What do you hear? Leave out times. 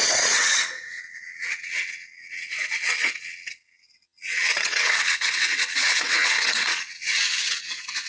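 Rubber balloon rubbed and squeezed in the hand, crackling and squeaking.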